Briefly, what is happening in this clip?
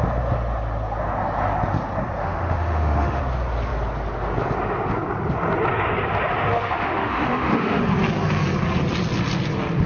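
Fighter jet in a flying display.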